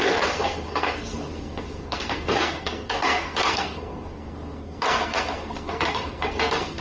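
Hard plastic parts of a VTech baby walker being handled and fitted together: irregular clicks and knocks, the sharpest about 3 and 4.8 seconds in, with some rustling early on.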